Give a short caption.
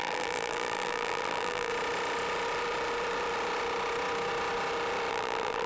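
Two Hilti electric jackhammers, one cordless Nuron and one corded, running together and breaking concrete slabs: a steady hammering with a motor whine.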